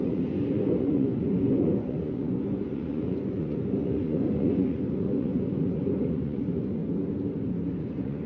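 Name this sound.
ambient rumble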